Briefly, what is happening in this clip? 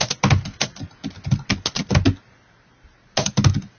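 Typing on a computer keyboard.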